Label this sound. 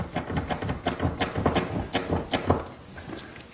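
ratchet wrench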